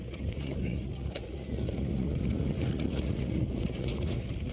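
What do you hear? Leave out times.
Mountain bike riding fast down dirt singletrack: tyres rumbling over the trail and the bike rattling over bumps, with wind buffeting the chest-mounted microphone.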